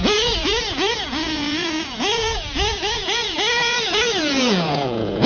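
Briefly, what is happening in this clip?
Novarossi .25 nitro truggy engine in a 1/8-scale TLR 8X-T truggy, revved hard again and again as the truggy is driven. Its high buzzing note climbs with the throttle and falls away each time it is let off. The engine is brand new and being run in.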